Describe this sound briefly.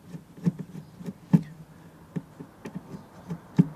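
Hand screwdriver backing screws out of a sheet-metal access panel on an electric smoker: irregular sharp metal clicks and taps as the bit seats and turns, a few of them louder knocks.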